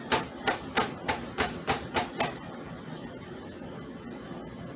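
Kitchen knife chopping frozen garlic cloves on a plastic cutting board: quick, even taps of the blade on the board, about three a second, stopping about halfway through.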